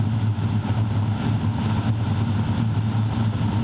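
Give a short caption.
Cockpit noise of a Grumman Ag Cat "FatCat" crop duster in flight: its Garrett TPE331-6 turboprop engine and propeller running steadily with a strong low hum, the uncomfortable resonance this airplane produces.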